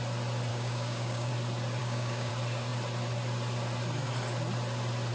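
A steady low mechanical hum, such as a fan or appliance running in a room, with a few faint light clicks near the end.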